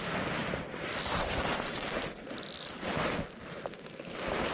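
Fly line stripped in by hand through the rod guides, two short rasping zips about a second and a half apart, over a steady rustling noise of wind and water around the float tube.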